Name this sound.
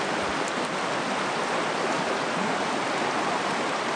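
stream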